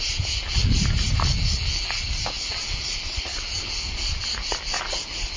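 A steady, shrill chorus of insects with a fine pulsing texture. Underneath is a low rumble that is strongest about half a second in, and a few faint ticks.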